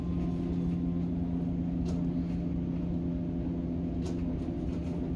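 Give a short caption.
DT5 U-Bahn train running on open track, heard from the driver's cab: the rumble of wheels on rail under a steady electric hum and a faint motor whine.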